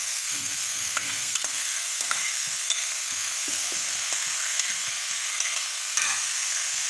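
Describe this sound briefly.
Grated carrots sizzling steadily in a hot metal kadhai as their water cooks off.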